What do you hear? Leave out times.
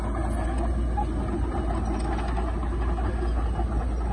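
Heavy diesel earth-moving machinery running steadily, a continuous low engine rumble with some mechanical clatter over it.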